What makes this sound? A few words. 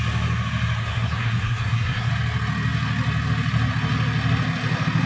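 tractor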